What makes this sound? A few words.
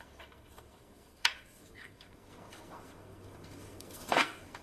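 hammer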